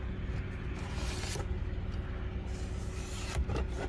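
Steady low hum of a 2009 Toyota Vitz 1300cc idling with its AC on, heard inside the cabin. A handful of sharp plastic clicks and brief rustles come as the sun visor is handled, the loudest click near the end.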